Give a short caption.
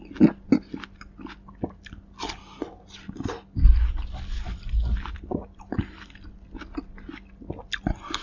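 Close-miked eating of fresh fruit: crisp bites and wet chewing at an irregular pace.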